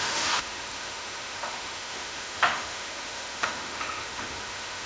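Shredded-potato snacks deep-frying in hot oil: a steady sizzle that drops suddenly about three-quarters of half a second in. A few sharp clicks of a metal skimmer knocking against the pan follow, the loudest about halfway through.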